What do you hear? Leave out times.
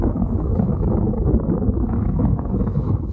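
Wind buffeting an action camera's microphone during a fast snowboard descent, a dense low rumble, with a few brief hissing scrapes of the board's edge carving through groomed snow.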